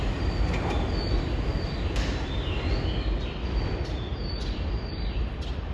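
Station platform ambience: the low rumble of a train slowly dying away, with a few faint short high-pitched chirps or squeaks and light clicks over it.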